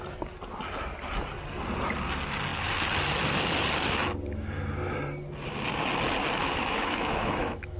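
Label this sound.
blowing on tinder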